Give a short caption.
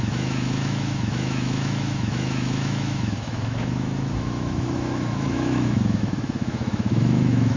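ATV (quad bike) engine running under the rider's throttle, its pitch rising and falling as it is revved.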